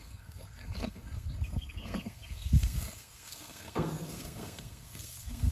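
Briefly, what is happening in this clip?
Yearling Percheron draft horses eating from a round hay bale, with scattered crackling and rustling of hay and chewing over a low rumble.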